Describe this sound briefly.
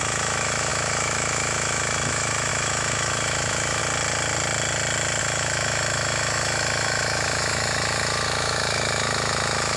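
Back rotary power tiller's small engine running steadily at working speed as its rear rotary tines churn through the soil, a fast, even hammering drone with no break.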